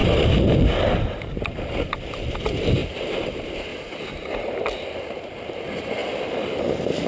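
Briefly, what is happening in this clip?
Skis or snowboard sliding and carving down a snow piste, heard from a helmet-mounted camera.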